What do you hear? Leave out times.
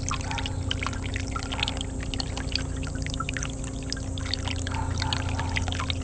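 Water running into a small container pond, splashing and trickling steadily, with a faint steady hum underneath.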